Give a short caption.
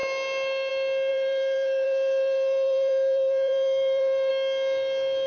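American Signal T-128 rotating tornado siren sounding its steady alert tone. The tone holds one pitch with no rise or fall, and the loudness swells and fades gently as the horn turns on its rotator.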